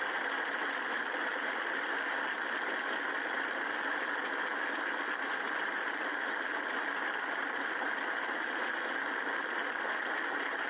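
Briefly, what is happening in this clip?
A large crowd applauding in a long, steady ovation.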